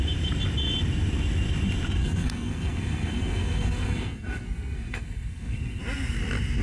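Motorcycles running in a large group, heard from a moving motorcycle as a heavy low rumble with a few sharp clicks. The rumble drops away suddenly near the end.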